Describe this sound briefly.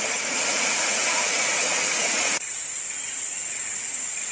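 Steady rushing water, like a stream, under a steady high-pitched hum.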